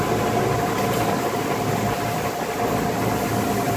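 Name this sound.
machine hum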